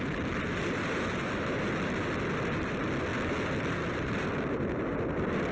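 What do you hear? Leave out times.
Steady, loud rush of wind over the microphone of a camera mounted on a moving ride along a paved road, mixed with road and tyre noise.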